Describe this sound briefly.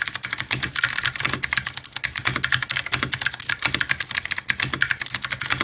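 Fast typing on a 60% mechanical keyboard with Outemu Gold click-jacket clicky switches in an aluminium case and plate: a dense run of high-pitched, plasticky clicks and clacks, which the reviewer calls absolutely atrocious.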